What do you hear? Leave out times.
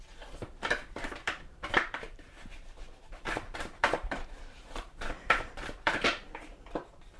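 A deck of cards being shuffled by hand.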